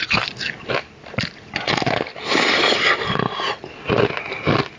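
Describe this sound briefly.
Close-miked eating of a clear sweet ice cake: a dense, continuous run of crunching, biting and wet mouth sounds.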